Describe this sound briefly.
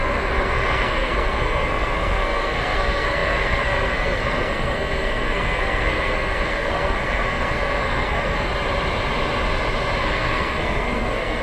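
Steady jet engine noise of an airliner taking off from a wet runway and climbing away.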